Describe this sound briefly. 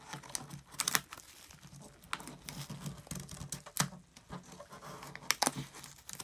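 Blue painter's tape being pressed onto and peeled off a guitar pickup's metal pole pieces and cover by gloved hands, lifting steel wool dust: faint sticky crackling and peeling, with many scattered sharp ticks.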